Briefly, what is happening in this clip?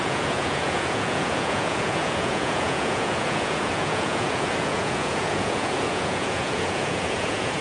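A waterfall and the fast-flowing stream below it rushing over rocks: a steady, unbroken roar of white water.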